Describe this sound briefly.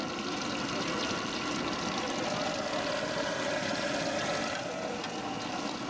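Jalebi frying in a large wok of hot oil, sizzling steadily, over a low running hum of street noise.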